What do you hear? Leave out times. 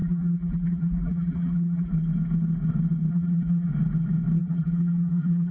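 Super DN iceboat sailing over smooth lake ice, its steel runners making a loud, steady hum that carries through the wooden hull.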